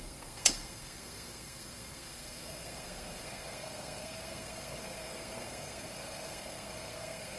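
Two small 40 mm cooling fans on the back of a Vantec EZ Swap M2500 four-bay drive rack running, heard as a faint steady hum with a thin whine that comes in two to three seconds in. There is a single click under a second in.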